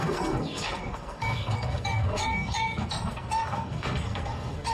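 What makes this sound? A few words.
cows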